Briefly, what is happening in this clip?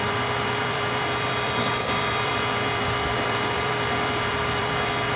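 Steady electrical hum made of several fixed tones over a low hiss.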